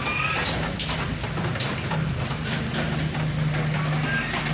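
Steady rain falling, a haze of faint drops with a steady low hum beneath it.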